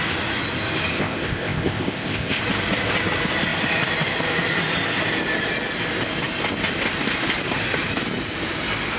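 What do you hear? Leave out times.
Double-stack intermodal container well cars of a long freight train rolling past close by: a steady loud rumble and clatter of steel wheels on the rails, with thin high wheel squeal coming and going over it.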